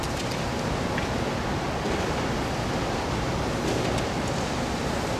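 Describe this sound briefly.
Steady, fairly loud hiss of room and sound-system noise.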